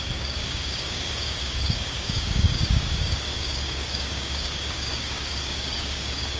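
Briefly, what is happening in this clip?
Insects chirring in a steady high even tone.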